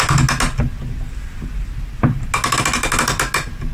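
Winding key of a 19th-century French singing bird automaton being turned, the spring's ratchet clicking rapidly in two runs, the second starting about two and a half seconds in.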